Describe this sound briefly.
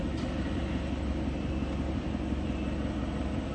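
Single jersey jacquard circular knitting machine running at a steady speed: a continuous low mechanical rumble with an even clatter that does not change pace.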